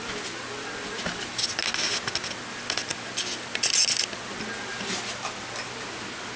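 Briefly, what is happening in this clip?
Light handling noise.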